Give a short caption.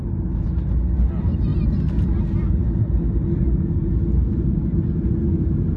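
Boeing 737-800 touching down and rolling out on the runway, heard from the cabin behind the wing.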